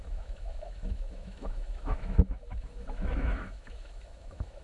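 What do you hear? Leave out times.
Muffled underwater rumble of water moving around a submerged camera, with a few sharp knocks or thumps.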